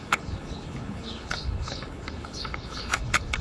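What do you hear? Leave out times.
Small birds chirping again and again in short high calls, with a few sharp clicks scattered through.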